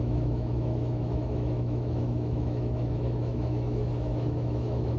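A steady, low machine hum with a strong droning tone, unchanging throughout, like an appliance or blower motor running.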